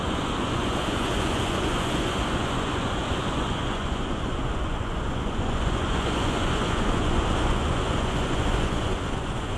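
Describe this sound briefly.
Rushing airflow and wind buffeting on the on-board camera of a Musger MG12a glider in flight.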